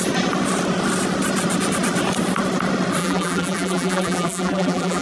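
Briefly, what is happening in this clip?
Coloured pencil scratching on paper in quick, faint strokes as a drawing is coloured in.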